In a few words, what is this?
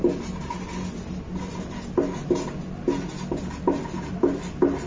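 board eraser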